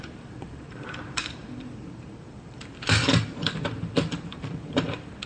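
Plastic pieces of a Meffert's Gear Ball puzzle clicking as its faces are twisted: scattered light clicks, with a sharper cluster a little past halfway.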